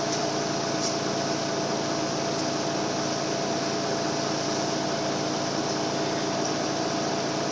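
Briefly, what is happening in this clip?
Cabin noise inside a Karosa B941E articulated city bus standing in traffic.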